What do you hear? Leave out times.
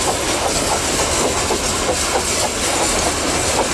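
Long Babaranjang coal train's hopper wagons rolling past close by: a steady, dense clickety-clack of steel wheels over the rail joints over a low rumble.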